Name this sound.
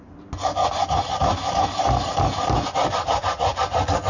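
metal rasping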